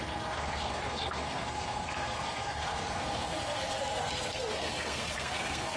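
Steady rush of running water, with a faint steady hum, faint voices in the distance and a few brief high chirps.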